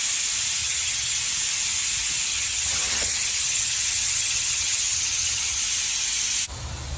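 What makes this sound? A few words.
hiss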